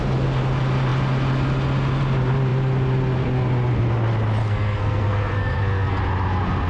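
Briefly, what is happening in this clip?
Open-wheel single-seater race car's engine heard onboard at speed, its pitch climbing as it accelerates and dropping back again and again, as at gear changes and braking for corners.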